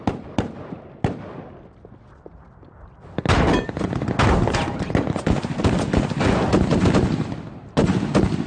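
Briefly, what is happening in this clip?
Rifle gunfire in a battle.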